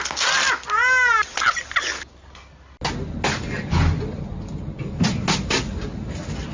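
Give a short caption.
A cat meowing loudly several times in quick succession, each call rising and falling in pitch. After a short pause come a few sharp knocks and clicks.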